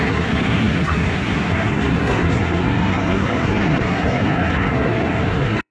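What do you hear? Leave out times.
Steady city street traffic noise, a low rumble from motorcycles and cars on the road.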